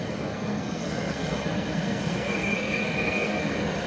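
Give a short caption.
Electric multiple unit train running along station tracks with a steady rumble of wheels on rails.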